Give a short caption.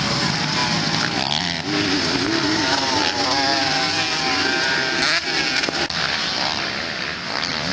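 Several motocross bikes racing, their engines revving up and down again and again as they accelerate and back off around the dirt track.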